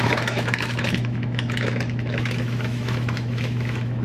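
Plastic bag of dry cake mix crinkling as it is pulled from its cardboard box and tipped into a mixing bowl: a dense run of small crackles, over a steady low hum.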